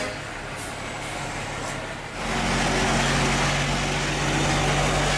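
Heavy diesel truck's engine heard from inside the cab. It is quieter for the first two seconds, then louder with a steady drone from about two and a half seconds in.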